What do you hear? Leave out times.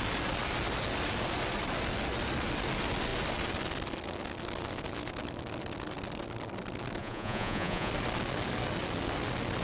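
A loud, dense wall of sound from many video soundtracks overlaid and playing at once, blurred into a continuous noisy roar where no single sound stands out.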